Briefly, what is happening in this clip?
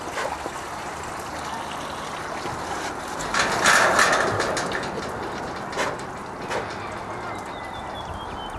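Water sloshing and trickling in a tub as a brown bear stands and shifts in it.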